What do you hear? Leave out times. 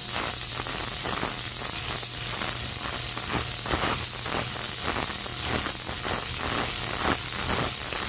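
Ultrasonic dishwasher running in a sink full of water: a steady high hiss over a low hum, with a constant fine crackling from the water.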